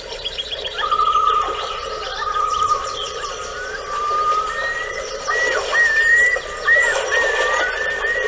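Birds singing: fast trills and whistled notes that rise and fall, over a steady background hum.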